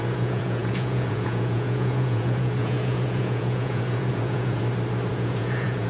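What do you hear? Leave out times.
Steady low electrical hum with no other clear sound.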